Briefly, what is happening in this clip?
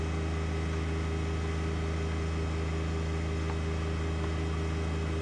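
John Deere 1025R compact tractor's three-cylinder diesel engine running at a steady throttle, a constant low hum with no change in speed.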